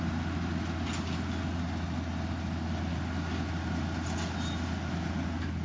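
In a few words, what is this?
diesel engine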